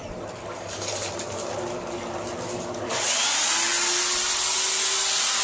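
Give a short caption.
Steelcheng 950 W corded electric drill running at high speed with its chuck spinning in a bucket of water, throwing spray. The motor whine drops away and picks back up several times, the pitch falling and rising as it slows and speeds up again.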